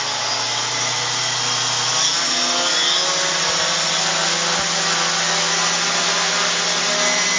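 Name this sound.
drone motors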